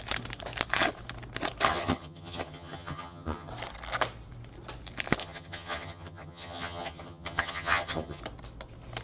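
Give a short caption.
Topps Allen & Ginter trading-card pack wrappers crinkling and tearing, with cards being handled and stacked, in irregular bursts.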